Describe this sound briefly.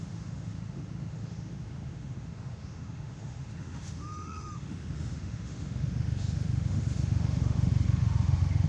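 Steady low rumble in the background.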